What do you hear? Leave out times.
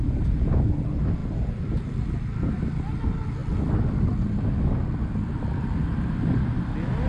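Wind rushing over a handlebar-mounted camera's microphone while riding a bicycle on a road, with motor traffic passing and snatches of indistinct voices.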